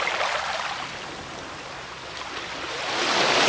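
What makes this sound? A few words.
sea waves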